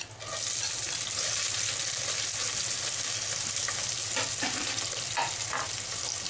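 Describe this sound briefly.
Whole spices sizzling in hot mustard oil in an aluminium pressure cooker.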